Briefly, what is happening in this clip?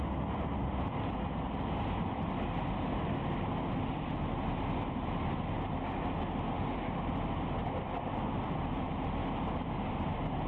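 Heavy diesel site machinery running steadily, a constant engine noise with no distinct impacts.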